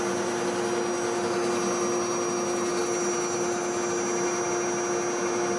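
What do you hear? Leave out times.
Spindle of a 5-axis Legacy CNC router running at a steady pitch while its V-bit carves a scroll into a poplar blank: a constant whine over the even noise of the bit cutting wood.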